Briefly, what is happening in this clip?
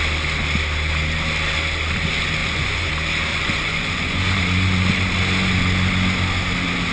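Sea-Doo 3D DI jet ski's 951cc two-stroke engine running at low speed with a steady low hum.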